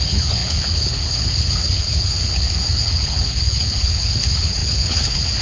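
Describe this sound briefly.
Steady, unbroken high-pitched drone of insects over a low rumble, with a few faint clicks.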